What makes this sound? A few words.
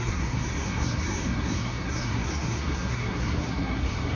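water splashing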